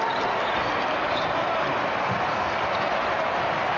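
A basketball being dribbled on a hardwood court, over the steady background noise of the arena.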